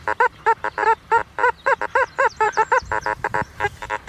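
Metal detector beeping rapidly as its coil is swept over a dug-up find, about five short tones a second. Many of the tones rise and fall in pitch, and flatter, lower tones come near the end: the detector's response to the find, which the detectorist then reads as iron.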